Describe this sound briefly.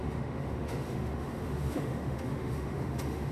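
Steady low rumbling background hum, with a few faint short clicks.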